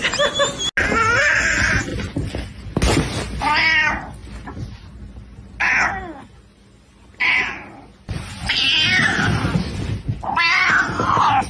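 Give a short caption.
A cat yowling and growling in about six long drawn-out calls with short pauses between them.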